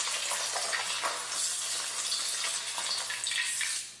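An egg frying in hot oil in a wok, making a steady sizzle, with a spatula stirring and scraping against the pan now and then.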